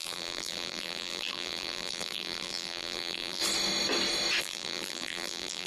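Close-miked mouth sounds of a person eating: wet chewing and smacking, heard as irregular short clicks and squelches.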